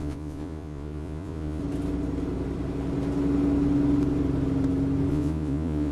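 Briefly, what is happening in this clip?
Alexander Dennis Enviro400 double-decker bus on a Trident chassis under way, heard from its upper deck: the engine and drivetrain running with a continuous low rumble and a steady humming whine.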